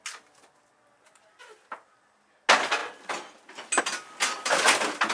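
Concrete Atlas stone being lifted and loaded onto a wooden platform: a few faint knocks at first, then about two and a half seconds in a sudden loud knock followed by a run of loud scraping and knocking as the stone is pushed up onto the platform.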